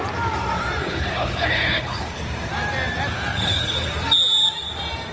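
Voices of coaches and spectators talking and calling out in an arena, with one short, sharp referee's whistle blast about four seconds in.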